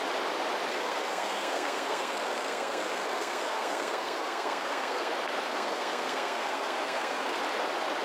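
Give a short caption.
Fast river water rushing steadily over rocky riffles.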